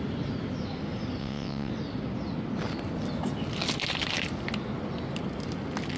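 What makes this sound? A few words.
rustling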